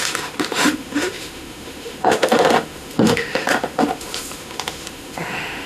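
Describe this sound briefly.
Handling noises at a craft table: a scatter of light clicks and knocks with some rustle as a plastic jar of Mod Podge is opened.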